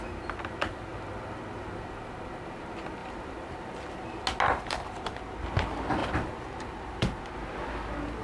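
Handling knocks from a Dell XPS 13 laptop's aluminium casing. There is a single sharp tap about half a second in, then a cluster of knocks and taps from about halfway through as the laptop is turned over and set down on the work mat.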